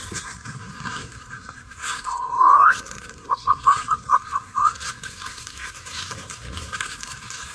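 A person whistling: one loud rising whistle a couple of seconds in, then a quick run of about seven short whistled pips.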